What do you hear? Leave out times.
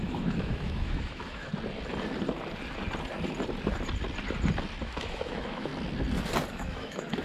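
Mountain bike riding fast down a rocky dirt trail: tyres crunching over dirt and stones and the bike clattering and rattling over the bumps, with a low wind rumble on the microphone.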